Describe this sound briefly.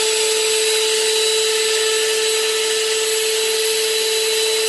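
Stand mixer's electric motor running at one steady speed: a constant whine over a hiss.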